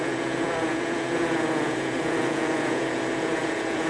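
Steady hum of a honeybee colony in the hive, one held tone with overtones that rises slightly in pitch about a second in. The beekeeper reads this working sound as nearly the whole colony busy processing sugar syrup into winter stores.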